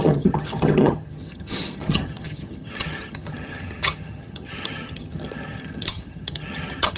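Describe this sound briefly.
Metal scrap parts and hand tools clattering, clinking and knocking on a metal workbench while a desk-fan motor is taken apart.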